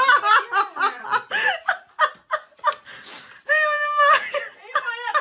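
A person laughing in high-pitched bursts, with a quieter stretch in the middle and a longer drawn-out laugh about three and a half seconds in.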